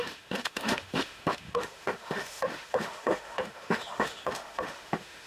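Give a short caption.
Wooden pestle pounding ingredients for a chili sauce in a wooden mortar.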